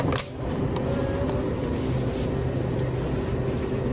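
Steady hum of a convenience store's refrigerated display case and ventilation fans. Near the start come a couple of sharp clicks as a plastic-lidded packaged meal is lifted off the shelf.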